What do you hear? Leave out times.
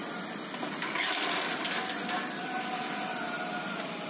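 Large building fire burning: a steady rushing noise with scattered sharp cracks and pops.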